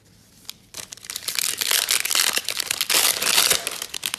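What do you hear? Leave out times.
Wrapper of a 2020 Topps Star Wars Holocron trading-card pack being torn open and crinkled.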